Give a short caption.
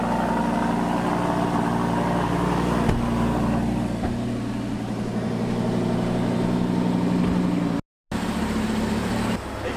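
Lamborghini Huracán's V10 engine idling steadily.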